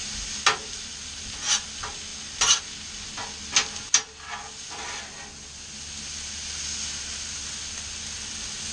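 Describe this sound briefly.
Mushrooms and chopped vegetables sizzling on a Blackstone flat-top griddle while a metal spatula stirs them, scraping and tapping on the griddle top.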